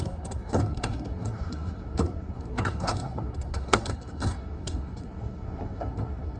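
Irregular small clicks and light taps from fingers handling a cassette deck's small tape-guide roller and its metal arm, over a low steady hum.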